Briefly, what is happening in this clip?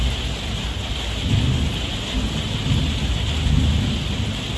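Heavy rain falling steadily, with low rolling thunder rumbling underneath.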